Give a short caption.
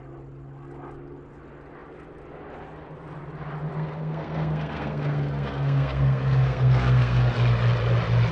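Rolls-Royce Merlin V12 engines of Spitfire and Hurricane fighters on low flybys, each engine note dropping in pitch as the aircraft passes.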